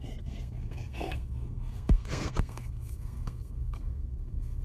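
Room tone with a steady low hum. About two seconds in come two sharp knocks half a second apart, with a short rustle between them.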